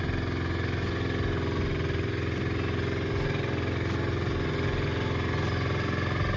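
Small outrigger boat (bangka) engine running steadily, heard from on board; the sound cuts off abruptly near the end.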